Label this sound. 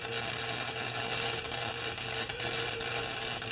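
welder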